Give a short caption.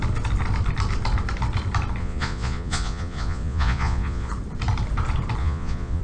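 Laptop keyboard typing: irregular runs of light key clicks with short pauses, over a steady low room rumble.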